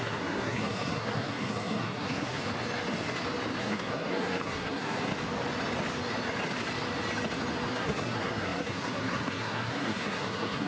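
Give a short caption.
BNSF intermodal freight train's trailer and container cars rolling steadily past, steel wheels running on the rails, with a faint steady tone underneath.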